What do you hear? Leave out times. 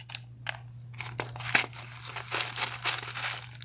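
Chunks of bark orchid substrate crunching and clicking in a plastic pot as a hand presses and shifts them around a keiki being potted: an irregular run of small clicks and scrapes.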